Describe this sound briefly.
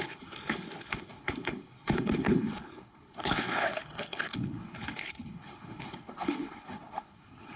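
Hands scooping and pressing crumbly soil around a young lemon tree in a plastic pot: bursts of gritty rustling.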